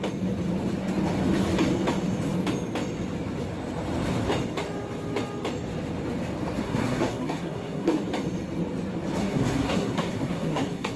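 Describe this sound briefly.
Passenger coaches of a Vietnam Railways express train rolling past at speed: a steady rumble, with the wheels clicking over the rail joints all the way through.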